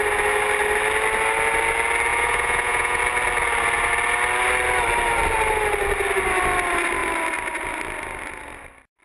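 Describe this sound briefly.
Motorcycle engine on track, heard through a camera mounted on the bike: its note rises and falls as the rider works the throttle through the corners, over steady wind and road hiss.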